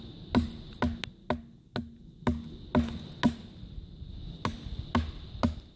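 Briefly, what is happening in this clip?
Gerber Bear Grylls Ultimate survival knife chopping into a dead log.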